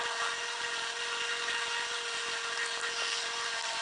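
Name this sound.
metal scraping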